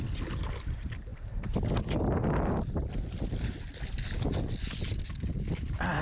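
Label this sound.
wind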